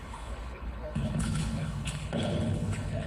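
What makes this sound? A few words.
fishing magnet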